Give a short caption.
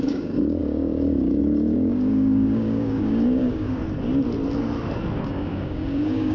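Gas Gas 350F four-stroke enduro motorcycle engine under load on a sandy trail, revving up and down with the throttle and easing off briefly a few times.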